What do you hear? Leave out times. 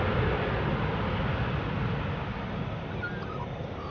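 Embraer E190's twin turbofan jet engines running as the airliner rolls out on the runway after landing.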